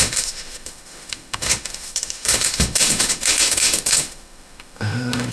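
Manual typewriter being typed on: irregular clusters of sharp key strikes clacking against the platen, with a fast, loud run of strokes from about two and a half to four seconds in.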